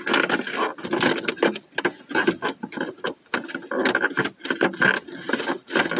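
Plastic and cardboard packaging being handled: irregular crinkling, clicking and tapping as an action figure is worked in and out of its plastic tray and box.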